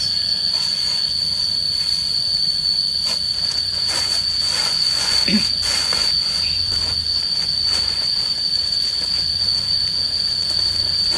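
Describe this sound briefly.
Insects droning outdoors as one steady high, unbroken tone, over a low uneven rumble.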